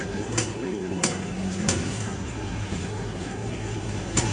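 Cabin noise inside a moving green minibus: steady engine and road noise. Three sharp clicks or rattles come in the first two seconds, and a louder one near the end.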